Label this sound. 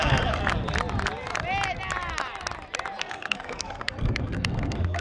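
crowd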